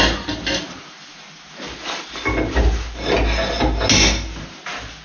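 A metal tube being handled on a workbench: irregular knocks, rubs and scrapes, the loudest about three and a half seconds in.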